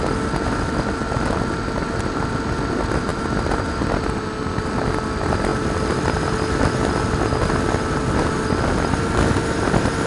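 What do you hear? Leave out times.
Electric motor and pusher propeller of a Bixler 2 foam RC plane in cruise, heard from its onboard camera: a steady whine at constant throttle over heavy wind rush on the microphone.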